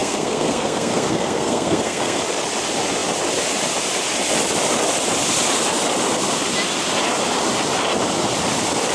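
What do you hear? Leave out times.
Ocean surf breaking and washing up a sandy beach, a continuous rushing wash of waves, with wind blowing on the microphone.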